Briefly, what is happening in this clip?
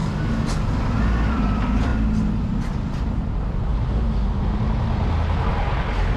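Motor scooter running on the road in traffic: steady engine, wind and tyre noise, with the low sound of nearby cars and a truck.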